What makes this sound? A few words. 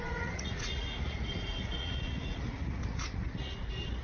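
hand tools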